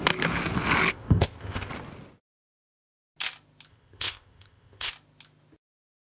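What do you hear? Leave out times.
Inline skate wheels rolling over rough concrete.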